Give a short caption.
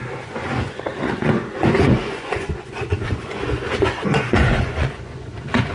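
Hands rummaging in a cardboard shipping box packed with glass hot sauce bottles: rustling with scattered sharp knocks.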